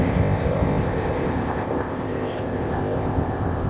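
Dark ambient score closing a horror story: low sustained drone tones that die away about two seconds in, leaving a steady low rumbling wash.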